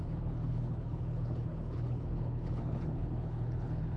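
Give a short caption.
A small boat's motor running steadily under way, a constant low hum with water and wind noise over it.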